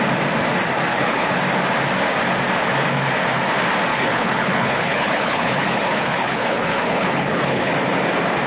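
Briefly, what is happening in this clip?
Heavy thunderstorm downpour.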